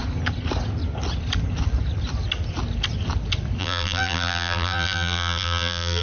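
A rooster crowing once: one long call starting about three and a half seconds in and falling in pitch at its end. Scattered light clicks sound throughout.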